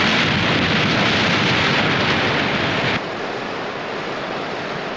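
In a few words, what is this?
floodwater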